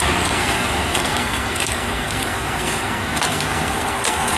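Steady hum of traffic from a nearby road, with two sharp clicks less than a second apart past the middle.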